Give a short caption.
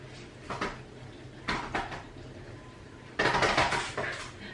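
Scuffling and clattering on a wood-effect floor as a person and a dog move about under a dining table. A few light knocks come first.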